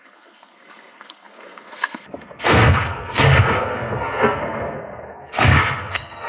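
Three rifle shots, the first two less than a second apart and the third about two seconds later, each trailing off in a long echo.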